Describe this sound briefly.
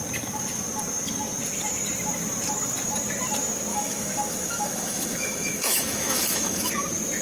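Steady high-pitched insect drone, like crickets or cicadas.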